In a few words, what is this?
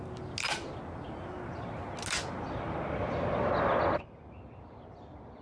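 ambience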